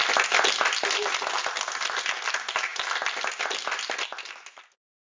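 A group of schoolchildren clapping and applauding, fading out near the end.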